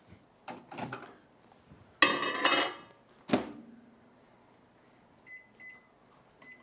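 Kitchen clatter of dishes and a pan, a sharp knock like a door shut, then three short keypad beeps and a microwave oven starting up with a steady hum.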